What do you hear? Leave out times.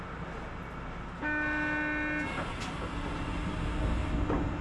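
Steady low rumble inside a standing Osaka Metro New Tram car.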